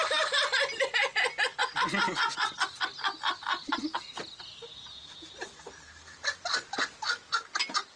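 People laughing hard in quick, high, hiccuping pulses, about five or six a second. The laughter breaks off for a moment around the middle and then starts again in a second fit.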